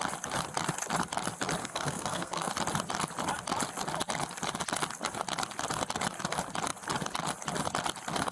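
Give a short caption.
Fast running footsteps of a police officer in a foot chase, heard through a chest-worn body camera that jolts with every stride, with clothing and gear rubbing against the microphone.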